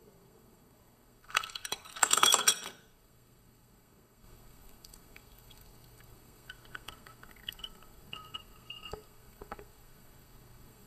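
A loud burst of clinking and ringing against a glass about one and a half seconds in. Then a milky drink is poured over ice cubes in a glass tumbler: a steady pouring hiss with small clinks of the ice against the glass.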